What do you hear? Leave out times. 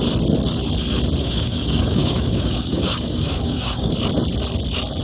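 Iwata Eclipse HP-CS airbrush spraying paint through a stencil.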